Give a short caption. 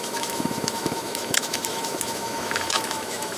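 A brush scraping wood glue across a pine board.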